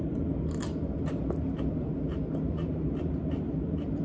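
Raw radish being chewed: a run of crisp crunches, about three a second.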